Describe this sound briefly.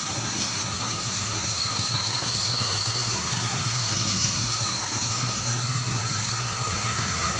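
Road traffic of trucks and cars passing slowly on a wet road.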